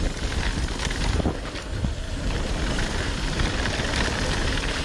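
Yeti SB5 mountain bike ridden fast down a dirt trail: a steady rumble of tyres and wind on the microphone, with a few sharp knocks from the bike over the rough ground.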